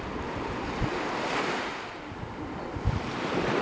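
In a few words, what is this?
ocean waves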